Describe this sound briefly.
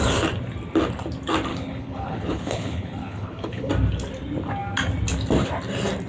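Close-up eating sounds: two people chewing spicy pasta and paneer momos, with many small, irregular wet mouth clicks and smacks and now and then a spoon scraping the plate.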